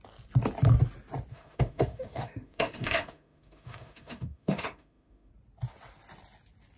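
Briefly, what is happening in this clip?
Plastic miso tub being opened.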